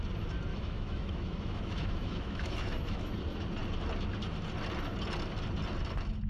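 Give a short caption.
Snow-plow truck pushing through a blizzard, heard from a camera mounted outside the cab: a loud, dense rush of wind and blowing snow hitting the microphone over the truck's running.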